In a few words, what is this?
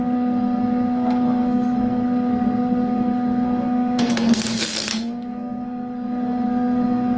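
welder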